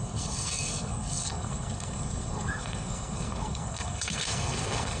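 Night-time outdoor ambience by a pond: a steady low rumble with faint small animal calls now and then. About four seconds in comes a quick cluster of sharp clicks, the loudest sound.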